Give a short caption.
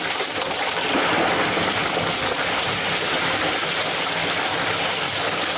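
An industrial shredder's electric drive spins up with a rising whine when started.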